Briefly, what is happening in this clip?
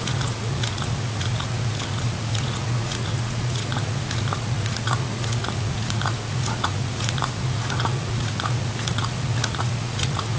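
Greyhound licking frozen dog ice cream out of a small paper cup.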